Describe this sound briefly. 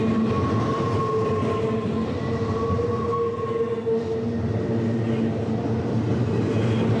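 Double-stack intermodal freight cars rolling past close by, steel wheels on rail making a loud, steady rumble with a steady ringing tone running through it.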